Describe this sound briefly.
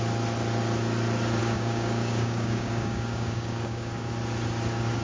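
Motorboat engine running steadily at speed while towing two inner tubes, with the rush of the churning wake.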